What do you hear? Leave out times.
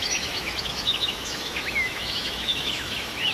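Several birds chirping and singing at once, many short overlapping calls over a steady outdoor hiss.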